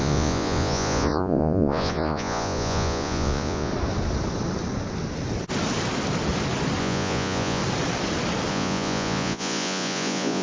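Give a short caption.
Class IV whitewater rapids rushing and splashing over and around an inflatable packraft, a steady, loud roar of churning water with wind buffeting the microphone.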